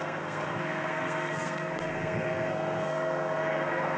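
Electric motor of a Bixler RC foam plane running at a steady low speed: a thin, even whine, with a single faint click about two seconds in.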